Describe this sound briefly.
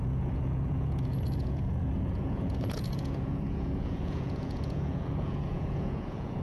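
Inside a moving bus on an expressway: steady engine drone and tyre and road noise, heard through the window glass that the phone is pressed against.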